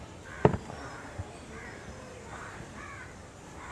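Crows cawing several times, with one sharp knock a little over half a second in.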